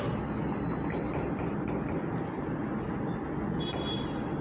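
Marker pen writing on a whiteboard: faint scattered taps and scratches of the strokes over a steady low room hum.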